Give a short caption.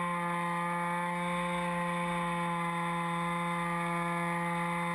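Motor and propeller of a scratch-built RC biplane in flight, heard from on board.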